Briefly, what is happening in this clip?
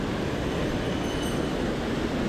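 Mountain stream running high after rain: a steady, loud rush of fast-flowing water, heaviest in the low end.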